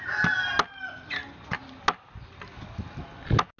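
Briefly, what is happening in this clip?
Cleaver chopping frog meat on a wooden cutting board, a run of sharp irregular knocks, while chickens cluck and a rooster crows in the background.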